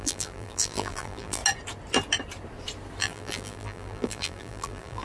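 Scattered clinks and taps of cutlery against dishes while food is picked up, with the two sharpest clinks about a second and a half and two seconds in.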